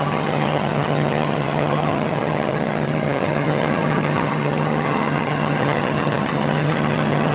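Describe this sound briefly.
Empty intermodal freight cars rolling past: a steady rumble of wheels on rail.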